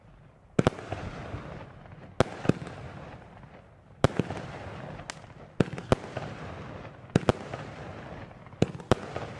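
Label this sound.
firework cake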